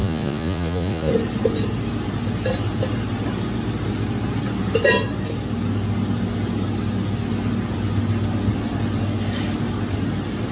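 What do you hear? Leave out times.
A steady low mechanical hum.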